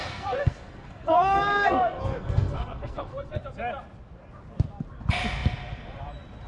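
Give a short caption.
A football being kicked and thudding on an artificial-grass pitch in a five-a-side game: sharp knocks scattered through.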